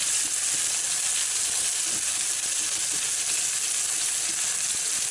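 Pork pieces frying in a small nonstick frying pan: a steady, high sizzle, stirred with a silicone spatula.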